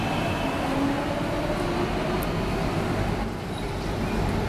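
MTR K-train (Hyundai Rotem electric multiple unit) pulling out of an underground platform, its cars rumbling past close by, with a faint rising whine from the traction motors as it gathers speed.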